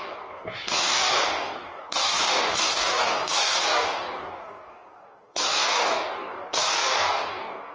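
Handgun shots fired at an outdoor range: about seven shots at uneven spacing (at the start, then around 0.5, 2, 2.5, 3.5, 5.5 and 6.5 seconds in), each leaving a long echo that dies away over a second or more.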